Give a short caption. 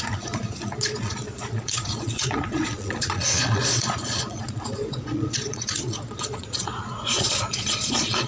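Close-miked eating sounds: chewing of rice and curry, with many small wet clicks, and fingers mixing rice on a steel plate.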